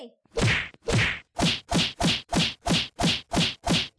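A run of about ten loud whacks, each with a short falling thud beneath it. They start about half a second in and speed up from about two to three a second.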